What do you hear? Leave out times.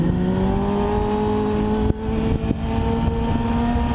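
Kawasaki ZX-10R's inline-four engine under way at high revs, pitch rising and falling repeatedly as the rider works the throttle and gears.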